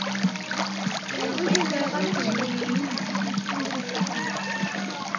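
Indistinct chatter of several people talking at once, over a steady low hum, with small scattered clicks.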